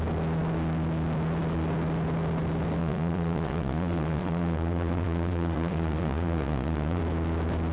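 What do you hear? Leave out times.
Model airplane's motor and propeller droning steadily, heard from the onboard camera and mixed with rushing wind.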